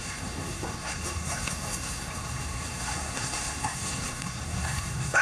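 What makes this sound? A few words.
rooster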